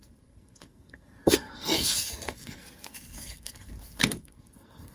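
Pokémon trading cards and a foil booster pack being handled on a wooden table: a sharp tap about one and a half seconds in, a brief rustle just after, small scrapes, and another tap near four seconds.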